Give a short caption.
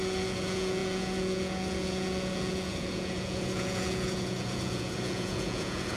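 Heavy farm machinery running steadily at working speed: a constant engine drone with a strong low pitched hum.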